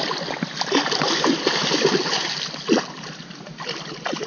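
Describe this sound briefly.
A hooked sea trout thrashing and splashing at the surface of a small stream as it is played on a rod. The splashing comes in several bursts.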